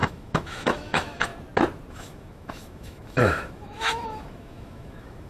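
A quick run of about seven sharp slaps as hands pat and brush dust off bare arms. Around three seconds in there is a short falling vocal sound, then a brief higher-pitched call.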